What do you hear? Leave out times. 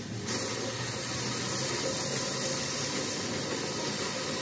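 Oxy-fuel cutting torch hissing steadily as it cuts around the welded spindle flange of a truck axle housing.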